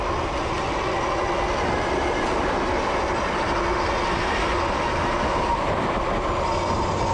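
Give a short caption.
Steady city traffic noise heard while riding an electric bike in traffic.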